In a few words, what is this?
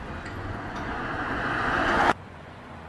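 traffic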